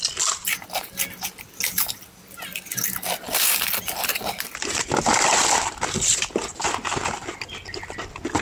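Someone crunching and chewing thin, Pringle-like pressed potato chips (Mega Line Chips), a steady run of crisp crackles with a few louder bursts. The chips' cardboard box and foil bag rustle now and then as they are handled.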